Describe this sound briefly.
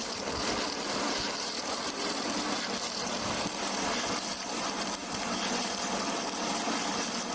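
Log-turning lathe running steadily, its cutter carriage shaving a rotating log round: an even mix of motor hum and cutting noise.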